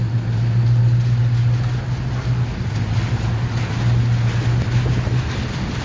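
A vehicle driving slowly through a concrete tunnel, its engine giving a steady low drone while the tyres run through a thin sheet of water on the tunnel floor.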